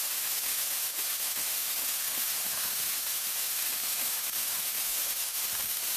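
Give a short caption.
Small waterfall: water trickling and splashing down a moss-covered rock face, a steady hiss.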